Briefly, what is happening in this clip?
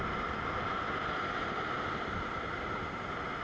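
Ocean swell surging and foaming over the rocks below, a steady rush of surf, with wind noise on the microphone.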